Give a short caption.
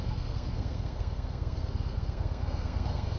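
Harley-Davidson touring motorcycle's V-twin engine running at low town speed.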